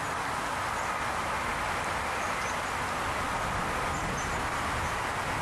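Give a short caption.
Steady outdoor background noise: a continuous rushing hiss over an uneven low rumble, with a few faint, short bird chirps now and then.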